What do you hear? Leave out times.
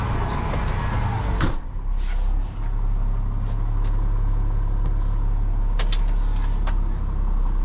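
Peterbilt 337 tow truck's diesel engine running, first idling.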